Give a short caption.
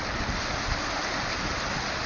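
Mountain stream rushing and splashing down small cascades over boulders, a steady dense rush of water.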